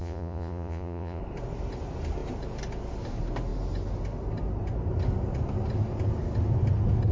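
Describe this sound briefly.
Car road noise heard from inside the cabin: a steady low rumble of engine and tyres on a wet, slushy road.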